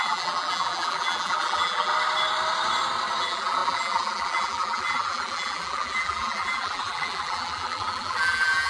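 HO-scale Walthers Mainline EMD SW7 model locomotive's onboard sound system playing a steady diesel switcher engine sound through its small speaker as it slowly hauls a long freight train. About eight and a half seconds in, a steadier higher tone comes in over the engine sound.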